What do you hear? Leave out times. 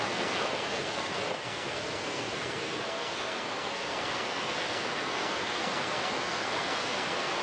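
Steady rushing of a waterfall's falling water.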